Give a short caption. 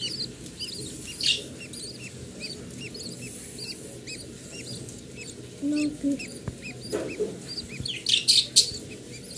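Budgerigars cheeping.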